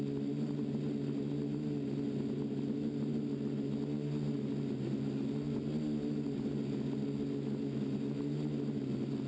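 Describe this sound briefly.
Quadcopter's electric motors and propellers buzzing loudly right by the on-board camera.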